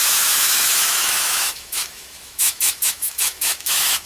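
Water spraying from a watering nozzle onto potted plants in a steady hiss, cutting off about one and a half seconds in and then coming back in a string of short spurts.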